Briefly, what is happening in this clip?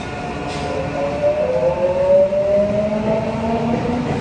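Subway train accelerating, heard from inside the car: the inverter and traction motors whine in several stacked tones that climb steadily in pitch over the car's running rumble.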